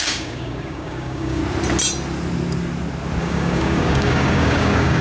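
Steel rod scraping briefly against a Scorpio motorcycle engine's cylinder as it is worked inside, then a sharp metal clink about one and a half seconds in. A low engine hum in the background grows louder toward the end.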